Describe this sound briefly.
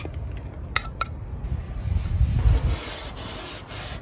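Hands working with adhesive hook-and-loop strips and a wooden board: rubbing, scraping and peeling noises, with cloth wiping over the board. The sounds change abruptly several times.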